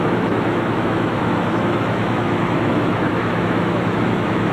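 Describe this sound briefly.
Steady roar of many hot air balloons being inflated and heated at once, their burners and inflation fans running together, with a faint engine hum underneath, echoing in a huge hangar.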